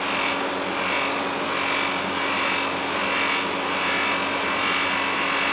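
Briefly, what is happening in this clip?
Wood lathe running steadily.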